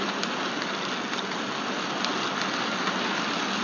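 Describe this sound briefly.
OO gauge model goods train running past: the wheels of a long rake of model wagons rumble and clatter along the track with many rapid small clicks, over a steady motor hum.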